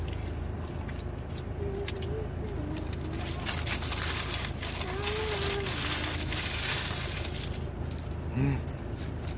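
Paper sandwich wrapper crinkling and rustling in the hands, loudest from about three and a half to six and a half seconds in, with a few muffled hums from a full mouth over a steady low hum inside the car.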